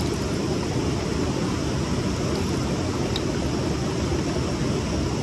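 Rushing water of a fast mountain river, a steady, even roar, with a single small click about three and a half seconds in.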